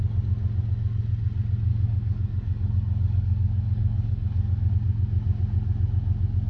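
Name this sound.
train horn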